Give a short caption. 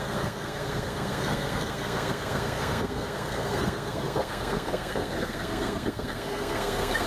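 Steady hum of a small ferry boat's engine running as the boat moves across the river.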